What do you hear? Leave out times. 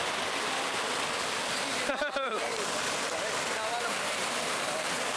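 Steady rush of fountain water splashing in a large outdoor pool, even and unbroken throughout.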